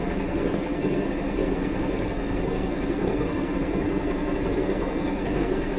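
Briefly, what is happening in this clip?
Silvercrest sewing machine running at a steady speed as it stitches a wide zigzag through fabric.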